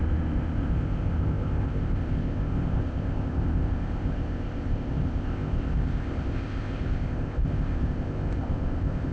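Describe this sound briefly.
Steady low rumble of a car driving at highway speed, heard inside the cabin, with a few faint clicks now and then.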